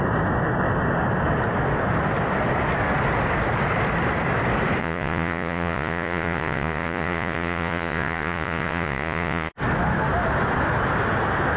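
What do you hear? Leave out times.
Water overflowing a dam and gushing down its stone steps in a loud, steady rush.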